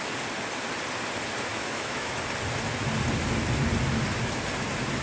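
Steady heavy rain, with a low rumble of thunder swelling in about halfway through and rolling on.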